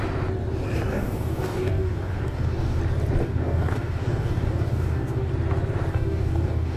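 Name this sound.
scooter engine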